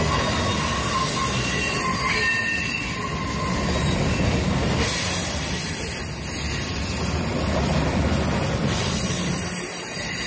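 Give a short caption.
CSX freight train's boxcars rolling past with a steady heavy rumble of wheels on rail, and high-pitched wheel squeal coming and going.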